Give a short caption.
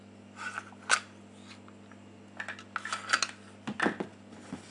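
Irregular hard clicks, clacks and short scrapes of a VFC HK417 gas blowback airsoft rifle being taken apart by hand, its bolt carrier sliding out of the upper receiver, with a steady low hum underneath.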